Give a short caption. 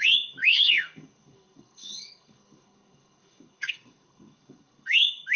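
Cockatiel whistling.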